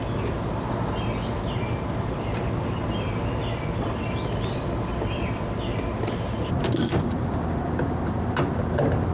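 Small birds chirping over a steady background noise; about three-quarters of the way in, one loud clunk from the metal-cased microwave oven being handled, followed by a few lighter knocks.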